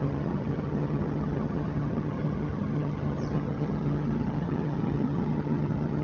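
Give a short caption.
2000 Bard 3-ton wall-hung heat pump running in heat mode: a steady fan noise over a low compressor hum.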